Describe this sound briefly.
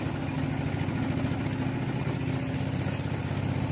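Band saw mill running steadily, its drive giving a low, even drone while the blade saws through a large log.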